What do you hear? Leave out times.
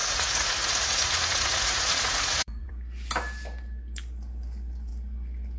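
Pork, onions and Korean green peppers sizzling in a stainless steel frying pan while a wooden spatula stirs them.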